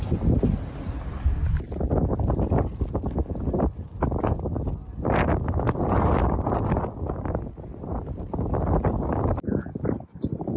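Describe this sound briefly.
Wind buffeting the microphone, a low uneven rumble that rises and falls.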